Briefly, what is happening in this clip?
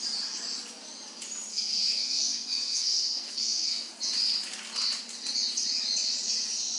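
High-pitched chirping of small animals, coming in long stretches broken by short pauses.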